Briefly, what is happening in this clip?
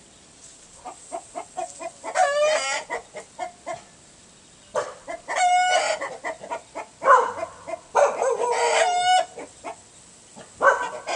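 Chickens clucking in a rapid run of short notes.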